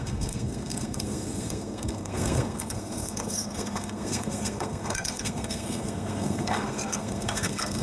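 Hands threading and turning a metal reel of analog tape on a reel-to-reel machine. Light scattered clicks and rubbing, with a sharper click about four and a half seconds in, over a faint steady hum.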